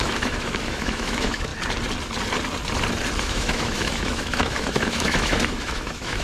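Mountain bike rolling down a leaf-covered dirt trail on Maxxis Recon tyres, crunching through fallen leaves with a steady stream of small knocks and rattles over the bumps. The leaves are slick, and the tyres keep losing traction on them.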